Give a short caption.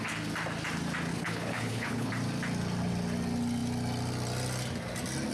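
Car engine revving up and down repeatedly, its pitch rising and falling.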